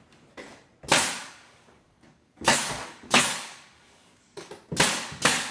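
Pneumatic nail gun firing five times, sharp shots each with a short hissing fade: one shot, then two pairs, as chair rail moulding is nailed to the wall. Lighter clicks come just before the first shot and the last pair.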